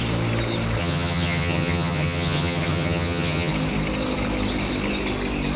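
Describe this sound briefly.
Many short, high bird chirps throughout.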